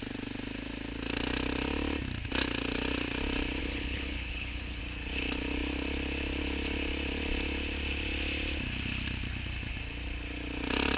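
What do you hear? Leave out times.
Suzuki LTZ 400 quad's single-cylinder four-stroke engine running under throttle, its revs rising and falling as it is ridden. A few brief knocks cut through it.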